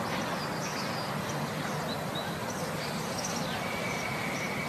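Steady background hiss with faint, scattered high chirps; a thin, steady high whine comes in near the end.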